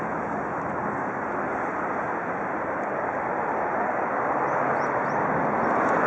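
Steady, even rush of outdoor traffic noise with no distinct events.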